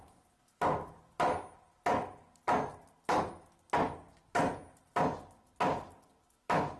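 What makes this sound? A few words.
hammer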